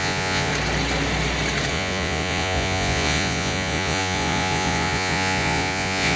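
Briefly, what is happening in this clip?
Diesel engine of a New Holland tracked excavator running steadily under load while the hydraulic mulching head on its boom grinds into the ground.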